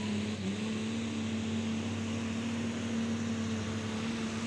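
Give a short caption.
Pro stock diesel Ford Super Duty pickup's engine held at full throttle under the load of a pulling sled, a steady drone that creeps slowly up in pitch.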